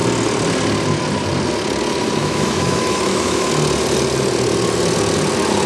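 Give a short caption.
Go-kart engines running around the circuit, a steady engine drone whose pitch slowly rises and falls as the karts accelerate and lift through the turns.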